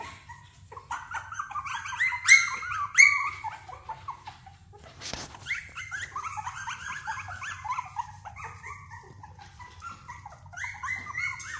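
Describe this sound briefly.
Young puppies whining and yelping, a near-continuous stream of short high-pitched cries.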